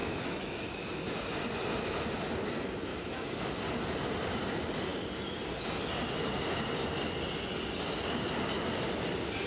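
A New York City subway train running through the station: a loud, steady rumble of wheels on the rails, with a faint high wheel squeal at times.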